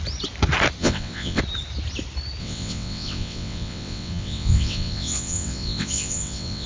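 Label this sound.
bird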